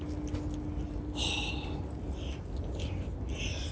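Steady low hum of a powered factory building with a faint steady tone that fades out about halfway through, and a few soft scuffing footsteps on a concrete floor.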